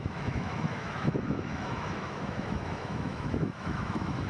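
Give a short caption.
Boeing 777-200LR's two GE90 turbofans at takeoff thrust as the airliner lifts off and climbs away: a loud, rough rumble that crackles and flickers in level.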